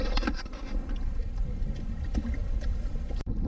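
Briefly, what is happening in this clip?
Hands working a sabiki handline rig at the rim of a plastic fish bucket.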